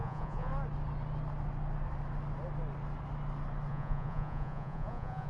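City street ambience: a steady low rumble of traffic and engines under a constant noise haze, with brief snatches of indistinct voices near the start, about halfway through and near the end.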